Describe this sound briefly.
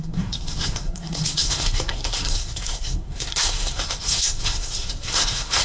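Trading-card packs being torn open and handled: foil wrappers crinkling and tearing.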